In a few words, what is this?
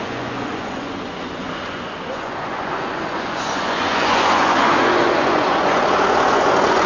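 traffic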